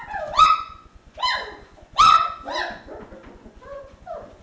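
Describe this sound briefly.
One-month-old Dalmatian puppy yipping.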